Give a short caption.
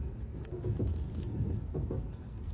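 Steady low rumble of a Shinkansen bullet train running, heard from inside the passenger cabin.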